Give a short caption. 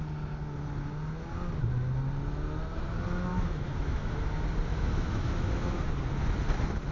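Motorcycle pulling away from a stop.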